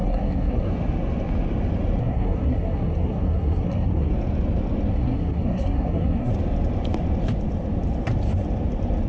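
Steady road and engine noise heard inside the cabin of a car moving at highway speed, with a sharp click about seven seconds in.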